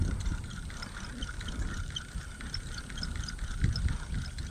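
Fishing reel being cranked to wind the line back in for a recast, its gears whirring and clicking. A low uneven rumble on the microphone runs under it.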